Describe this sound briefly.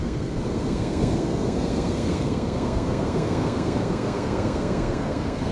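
Surf breaking and washing up the beach, with wind buffeting the microphone.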